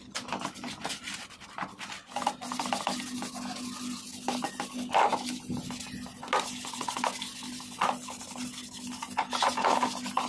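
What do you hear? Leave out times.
Irregular light clicks, taps and scraping of small metal parts and hand tools being handled during motorcycle engine work.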